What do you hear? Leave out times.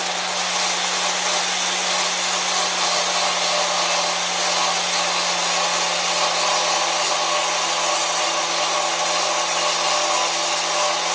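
Angle grinder with a new wheel running steadily at full speed, grinding down a weld on a steel mini bike frame to make the foot peg fit. It gives a steady whine over a dense hiss, the grinder's pitch barely dipping as it bears on the metal.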